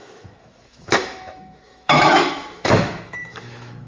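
Microwave oven being loaded and started: the door clicks open, a glass measuring cup goes in with a short clatter, and the door thunks shut. A few short keypad beeps follow, then the oven starts with a low steady hum.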